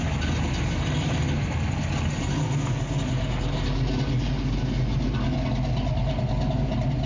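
A car engine idling steadily, a low, even running sound with no revving.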